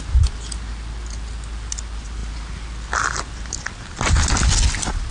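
A small dog chewing and biting on a pine cone, giving two short bursts of crunching, the second and louder one about four seconds in.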